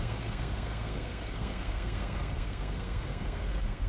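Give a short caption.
Heavy rain pelting a car's windshield and roof, heard from inside the moving car, over a steady low rumble of the engine and tyres on the wet road.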